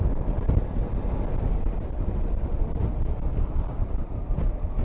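Wind noise on the microphone mixed with a Yamaha XMAX 300 scooter riding at steady cruising speed: a loud, even low-pitched din with no breaks.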